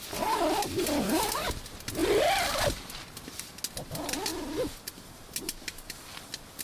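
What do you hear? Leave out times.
Wood fire crackling and popping in a Pomoly T1 Mini titanium wood stove, with dense sharp snaps.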